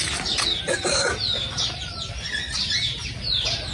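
Chickens clucking and small birds chirping, with a few short knocks in the first second and a half, the loudest about a second in. The sound cuts off abruptly near the end.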